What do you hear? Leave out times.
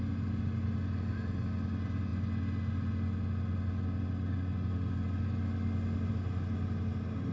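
Tractor engines running under load with a trailed forage harvester cutting silage, a loud steady low drone.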